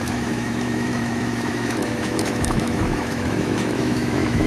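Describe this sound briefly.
Motorcycle engine running steadily while the bike rides along a dirt track.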